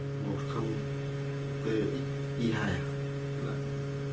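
Steady electrical hum with a few faint words of speech now and then.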